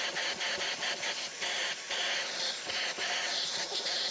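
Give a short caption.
Handheld vacuum cleaner running, a steady airy suction hiss, as its nozzle pulls dust out of the bristles of a vacuum floor-head brush.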